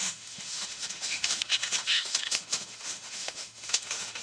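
Hands working a rolled titanium stovepipe, sliding a retaining ring along the thin metal sheet. Irregular scraping, light metallic ticks and rustling of dry leaves.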